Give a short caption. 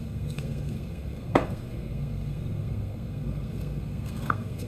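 Akoya oyster being handled and opened with a knife on a wooden cutting board: a few sharp clicks and knocks of shell and metal, with soft wet handling sounds, over a steady low hum.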